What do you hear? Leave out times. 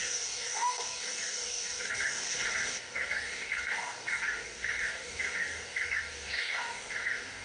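Forest insects and a bird.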